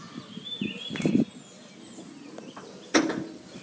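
Outdoor background with faint bird chirps and low rustling, then a single sharp knock about three seconds in.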